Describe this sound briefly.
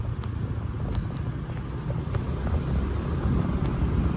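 Motorbike ride through town traffic: the engine running steadily under a loud rush of wind on the microphone, with other scooters around.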